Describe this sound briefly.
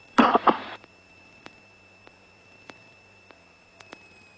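Light-aircraft intercom audio feed.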